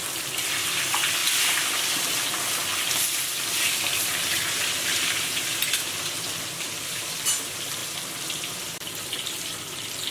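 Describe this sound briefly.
Raw bone-in meat chops frying in hot oil in a kazan cauldron.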